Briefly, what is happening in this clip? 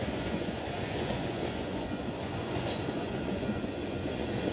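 Freight train tank cars rolling past close by: a steady rumble of steel wheels on rail with clickety-clack as the wheels cross the rail joints.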